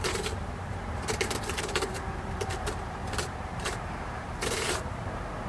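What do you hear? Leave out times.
Small pumpkin-carving tool cutting into a pumpkin: a run of short clicks and scrapes.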